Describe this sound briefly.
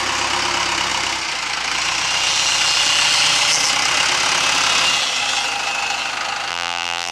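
Cummins 4BT four-cylinder turbodiesel in a Chevy pickup running as the truck drives slowly around, with a steady diesel clatter. It grows louder and quieter several times as the truck moves nearer and farther.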